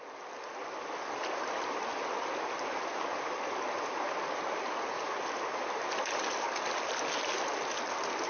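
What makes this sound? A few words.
stream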